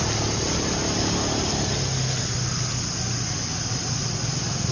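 A motor engine running steadily: a low, even hum.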